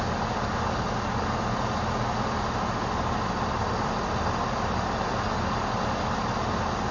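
Class 170 Turbostar diesel multiple unit idling while standing, a steady low engine hum that holds the same pitch throughout.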